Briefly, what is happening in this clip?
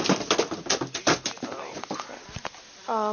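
A quick run of sharp plastic clicks and knocks as hard toy figures and their packaging are handled and moved about.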